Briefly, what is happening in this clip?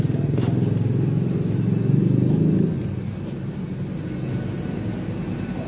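Engine of a small motor vehicle running, heard from on board while riding.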